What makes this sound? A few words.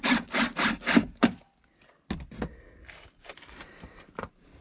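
impact driver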